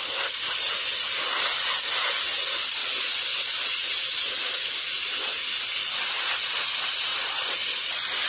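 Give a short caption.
Sandblaster hissing steadily as it blasts rust off a hydraulic jack part.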